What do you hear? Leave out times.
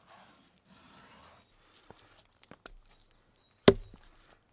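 Axe chopping a stick of wood against a charred log used as a chopping block.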